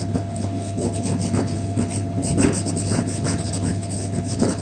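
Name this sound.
pastel pencil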